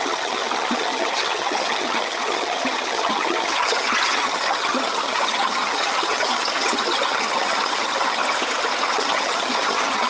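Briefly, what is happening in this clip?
Shallow stream water running steadily.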